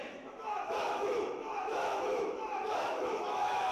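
A football team huddled in a dressing room, shouting together as one loud group cry of many men's voices that swells about a second in.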